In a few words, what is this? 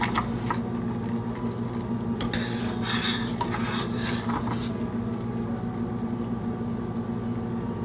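spoon in pot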